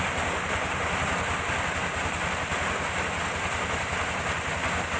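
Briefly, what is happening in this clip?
Diesel-engine-driven corn sheller running steadily under load as cobs are fed in, shelling the kernels: a constant, dense mechanical din with a fast, even pulse.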